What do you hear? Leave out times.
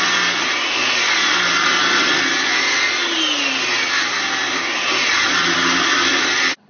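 Table saw running and cutting a wooden board.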